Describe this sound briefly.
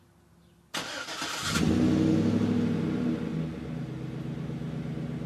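GMC pickup truck's engine starting: near silence.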